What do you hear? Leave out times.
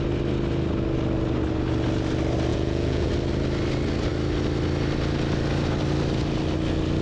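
Motorcycle engine running steadily at highway cruising speed, its pitch drifting gently up and down with the throttle, under a steady rush of wind and road noise.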